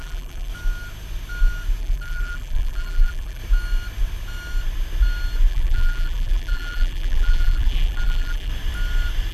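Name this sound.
backup alarm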